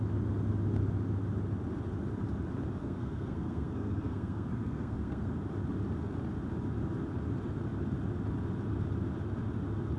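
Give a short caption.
Cabin noise inside a Bombardier Dash 8 Q400 turboprop on approach with the landing gear down: a steady drone of its Pratt & Whitney PW150A engines and six-bladed propellers.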